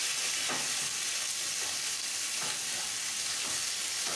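Pieces of wild boar loin sizzling in hot coconut oil in a frying pan, a steady hiss, with a few light clicks from metal tongs turning the meat to sear it.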